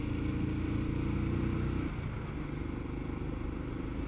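Motorcycle engine running at high road speed with three riders aboard. About two seconds in, its note drops slightly and it gets a little quieter.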